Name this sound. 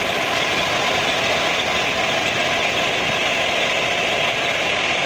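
spray gun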